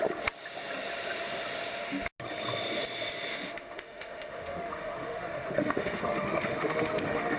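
Underwater sound through a camera housing: the rushing and bubbling of a scuba diver's exhaled air over a faint steady hum. The sound cuts out for a moment about two seconds in.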